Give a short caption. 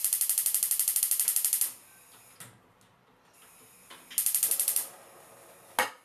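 Gas hob's electric spark igniter clicking rapidly in long runs while a burner knob is held to light the burner, stopping and starting again several times.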